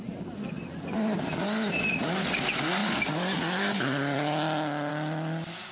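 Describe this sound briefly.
Rally cars at full throttle passing close one after another, four loud passes in all. The engine note of each climbs and drops sharply through gear changes as it goes by.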